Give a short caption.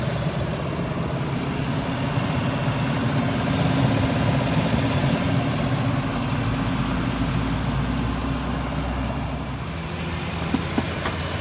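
A 2016 GMC Sierra 1500 Denali's V8 engine idling steadily.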